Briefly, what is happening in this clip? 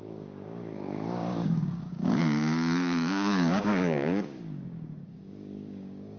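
2007 Kawasaki KX250F four-stroke single-cylinder dirt bike revving hard through the gears as it passes close by on a sand track, the engine note climbing and dropping with each shift.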